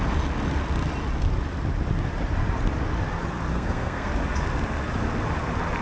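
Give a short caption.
Wind rushing over the microphone of a camera carried on a moving bicycle, mixed with passing road traffic.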